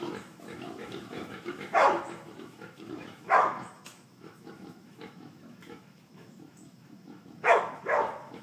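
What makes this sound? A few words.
dog and hogs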